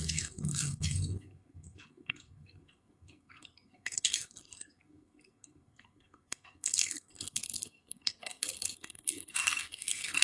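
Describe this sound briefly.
Close-up crunching and chewing of a crispy fried egg on toast, in irregular bursts with quiet gaps between bites.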